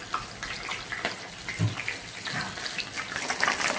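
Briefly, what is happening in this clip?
Hot oil sizzling and crackling as flour-coated chicken pieces deep-fry in a pan.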